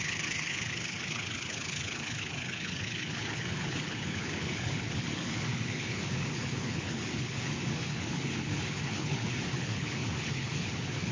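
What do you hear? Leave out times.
Freight train of rail tank wagons rolling past: a loud, steady rumble of steel wheels on the rails that runs on without a break.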